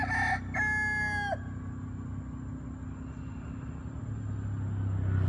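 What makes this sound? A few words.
rooster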